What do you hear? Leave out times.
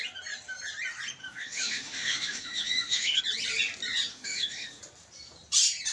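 A flock of cockatiels chirping and squawking without pause, a dense chatter of high calls.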